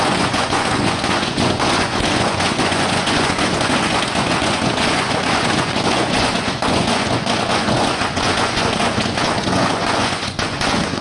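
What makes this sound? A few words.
firecracker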